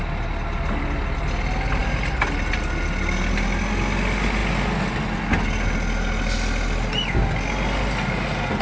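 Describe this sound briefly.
Heavy diesel engines of an excavator and a crawler bulldozer working under load, pitch rising and falling as they pull.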